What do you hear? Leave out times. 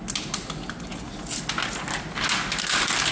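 Thin plastic window-tint film crinkling and rustling in irregular bursts as trimmed offcuts are handled and gathered into a plastic bag.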